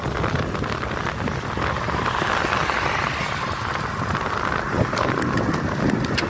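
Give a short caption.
Riding noise from a bicycle on the move: wind rushing over the microphone and tyres running on the road.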